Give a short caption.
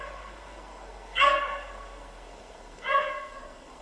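Dachshund barking: a quick pair of barks.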